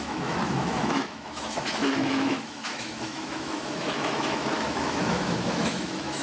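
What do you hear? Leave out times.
Magellan 55" x 120" boxmaker running steadily, with a clattering run of irregular knocks and clicks as its feed rollers and conveyor carry corrugated cardboard sheets through the machine.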